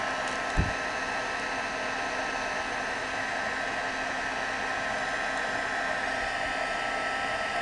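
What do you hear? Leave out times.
Handheld craft heat gun running steadily, its fan blowing hot air with a steady whine.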